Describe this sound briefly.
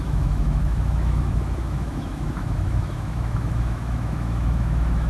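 Steady low rumble with slowly swelling and easing loudness.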